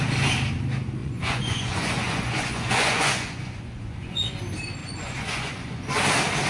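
Street traffic: a motor vehicle's engine hum that fades out about a second in, then two short rushing noise bursts about three seconds apart.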